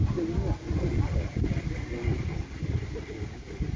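Indistinct voices talking at a distance, over an irregular low rumble and a faint steady high hum.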